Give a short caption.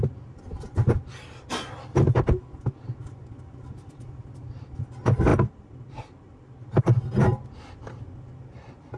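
Metal transfer case parts and hand tools knocking and clinking as they are handled, in irregular single knocks and short clusters.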